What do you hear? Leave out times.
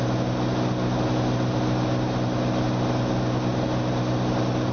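Steady drone of a Cirrus SR22T's turbocharged six-cylinder engine and propeller in cruise, heard inside the cabin.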